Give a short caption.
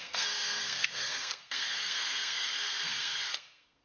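Cordless drill boring a rivet hole through a copper spatula.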